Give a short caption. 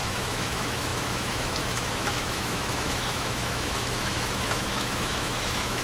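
Steady rain, a dense even hiss with scattered faint drop ticks over a low steady hum.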